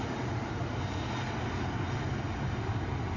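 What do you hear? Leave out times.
Jet engines of a Lion Air Boeing 737 spooling up to take-off thrust.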